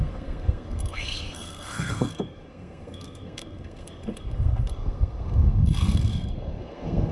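Fishing reel being cranked to retrieve the line, its gears and ratchet clicking. Two short rushing noises come about one and a half seconds in and again near six seconds, and a low rumble swells in the second half.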